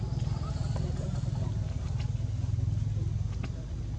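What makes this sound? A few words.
vehicle engine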